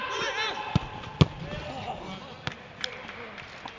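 A player's shout on a football pitch, then sharp thuds of a football being kicked, two close together about a second in, the second the loudest, with a couple of lighter knocks later and voices calling in the background.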